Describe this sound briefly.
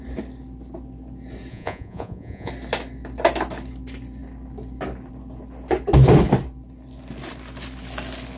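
A rolled diamond painting canvas and its plastic wrapping crinkling and rustling as they are handled and unwrapped.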